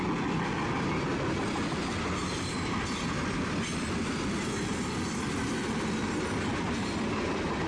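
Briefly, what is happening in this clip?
A long freight train's cars rolling steadily past, with continuous wheel-on-rail noise that holds an even loudness throughout.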